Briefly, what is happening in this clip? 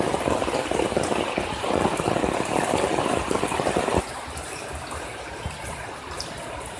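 Heavy rain falling into muddy runoff water flowing over a path, dense with the patter of drops striking the water.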